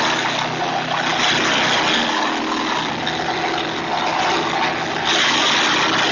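Jansen engine-driven garden wood chipper running steadily while conifer branches are fed in and shredded, a constant engine hum under a rasping chipping noise that swells and eases as the branches go through.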